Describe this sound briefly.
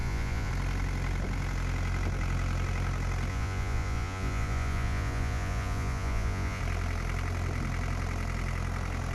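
The small diesel engine of a trailer refrigeration unit running steadily, a continuous low drone.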